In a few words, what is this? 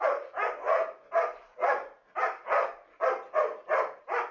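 dog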